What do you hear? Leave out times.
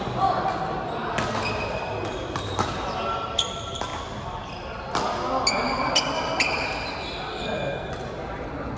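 Badminton doubles rally in a large, echoing hall: sharp racket-on-shuttlecock hits and shoes squeaking on the court floor.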